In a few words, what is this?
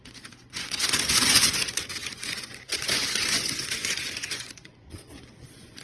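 paper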